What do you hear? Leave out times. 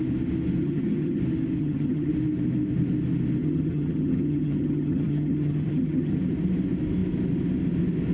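Cabin noise inside a Boeing 787-8 taxiing on the ground: a steady low hum and rumble from the engines at taxi power and the airframe rolling along the taxiway.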